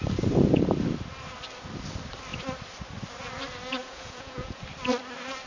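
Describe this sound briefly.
Honeybees buzzing around an opened hive as a nuc is installed, individual bees flying close past the microphone so the buzz swells and fades.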